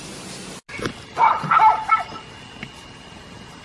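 A dog barking: a short run of barks about one and a half seconds in.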